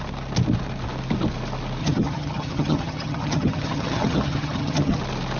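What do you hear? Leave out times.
Heavy rain falling on a car, heard from inside the cabin, over a steady low hum.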